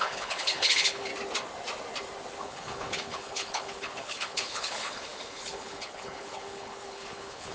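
Metal clinks, taps and rattles of parts and hand tools on a small sheet-steel grain thresher being assembled by hand, with a louder metallic clatter about half a second in. A steady hum runs underneath and stops shortly before the end.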